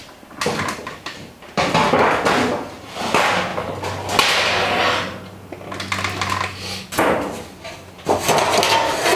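A thin sheet metal panel being handled and shifted in a hand-operated sheet metal bender: irregular scraping, rattling and flexing of the sheet, with a sharp metallic click about four and a half seconds in.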